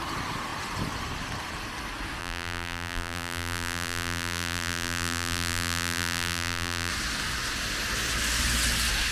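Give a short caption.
Steady hiss of rain and traffic on wet city streets.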